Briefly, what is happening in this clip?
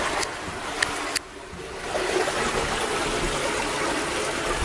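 Small woodland creek trickling over rocks, a steady rush of running water, with scattered light knocks and crackles.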